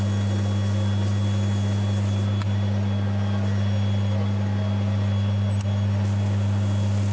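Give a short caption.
Wood lathe running steadily: a low electric motor hum with a faint high whine, and light rubbing as a hand works the spinning ash workpiece.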